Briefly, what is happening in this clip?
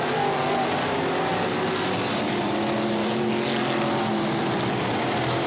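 A field of dirt-track race cars running laps together, engines revving up and easing off as they go round, their pitch rising and falling in waves.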